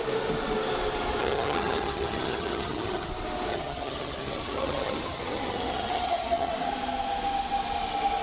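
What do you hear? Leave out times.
Hanshin Railway electric train slowing down: its motor whine falls in pitch, holds a steady tone.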